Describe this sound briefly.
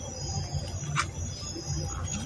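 Steady high-pitched chorus of night insects, with a handful of short sharp clicks and knocks scattered through it.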